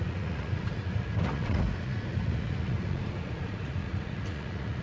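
Car driving, a steady low road and engine rumble heard from inside the cabin, with two short thumps about one and a half seconds in.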